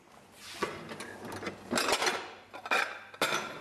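Black ceramic Maxwell & Williams dinner plates clinking and knocking together as they are taken from a stack. There are several sharp knocks with short ringing, the loudest about two seconds in and another near the end.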